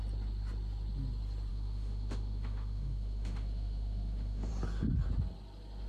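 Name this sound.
electrical hum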